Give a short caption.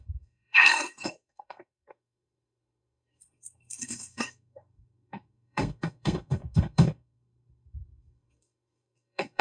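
Plastic dish-soap bottle squeezed upside down into the neck of a glass bottle: repeated bursts of squirting, crackling and light clicks against the glass.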